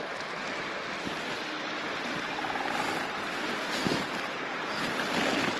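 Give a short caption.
Steady rush of a river's current running over shallow broken water.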